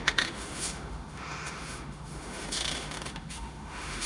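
Glossy pages of a hardcover photobook being handled and turned: a few small clicks at first, then two faint paper swishes.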